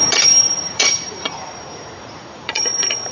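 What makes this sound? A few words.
hammer and anvil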